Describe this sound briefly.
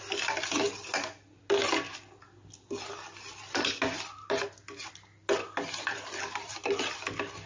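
Metal spoon stirring jaggery melting in water in a steel pot, scraping and clinking against the pot's sides and bottom in irregular strokes with short pauses; the jaggery is being dissolved into a syrup over the heat.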